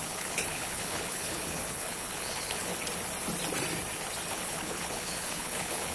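Meat and vegetables cooking in liquid in an aluminium wok over a gas burner: a steady sizzling, bubbling hiss, with a faint knock about half a second in.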